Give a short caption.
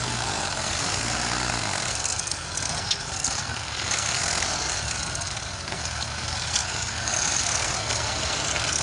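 Diesel tractor engines running under load as they drag land-levelling scrapers through sandy soil, the engine note rising and falling.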